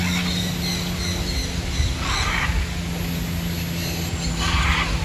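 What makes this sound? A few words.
birds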